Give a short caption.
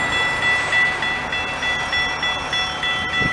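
Railroad grade-crossing warning bell ringing steadily as the crossing gates lower, with road traffic rumbling past.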